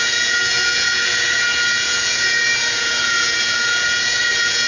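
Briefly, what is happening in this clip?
WLtoy V911 micro RC helicopter flying, its small electric motors and rotors giving a steady high-pitched whine.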